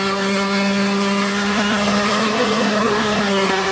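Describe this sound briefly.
Ford 6.0L Powerstroke V8 turbodiesel pulling at wide-open throttle under load on a chassis dyno, running up through the rev range with the tires spinning the dyno rollers, during a stock, untuned baseline run.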